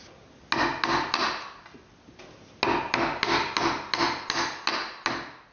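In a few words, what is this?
hand filing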